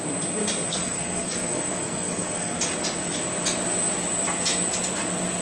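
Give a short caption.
Rotary sublimation heat press running: a steady machine drone with a constant high whine over it and a few light ticks scattered through.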